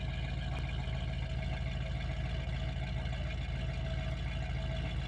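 Buick Nailhead 322 V8 running at a steady speed, a deep, even rumble with no revving.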